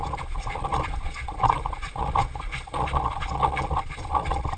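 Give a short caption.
Footsteps of a paintball player jogging over a woodland trail and grass, with the marker and gear jostling in a steady beat of thuds.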